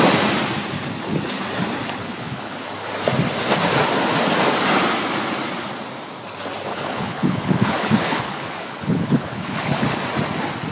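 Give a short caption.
Sea waves breaking and washing up the shore, swelling and fading several times, with wind buffeting the microphone.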